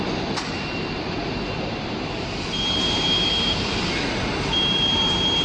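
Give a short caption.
Steady mechanical noise of warehouse machinery.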